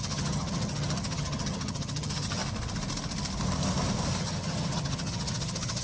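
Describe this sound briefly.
Tractor engine running under load, driving a rear-mounted rotary mulcher that shreds banana stalks and leaves.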